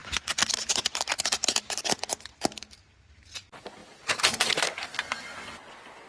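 A plastic toy fire truck cracking and snapping apart under a car tyre: a low tyre rumble at first, then a long run of sharp cracks and crunches. After a short lull, a second burst of crunching about four seconds in.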